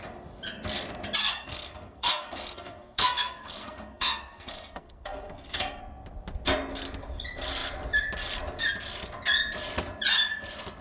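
Socket ratchet wrench clicking in repeated back-and-forth strokes as it tightens the nuts of a hitch stabilizer clamp on a receiver-hitch carrier. A short high squeak rides on several strokes in the second half.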